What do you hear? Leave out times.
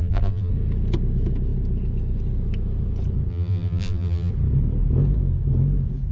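Straight-piped 2004 Subaru WRX STI's turbocharged flat-four idling steadily with a deep rumble, heard from inside the cabin.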